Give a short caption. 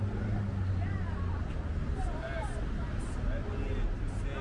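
City street ambience: a steady low traffic rumble with vehicles passing and indistinct voices.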